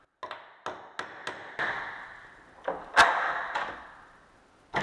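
Hammer blows on the steel strike plate of a metal door frame, about ten sharp strikes at uneven intervals with the loudest a little past halfway, each ringing briefly. The plate is being knocked into place so the deadlock's latch seats more solidly.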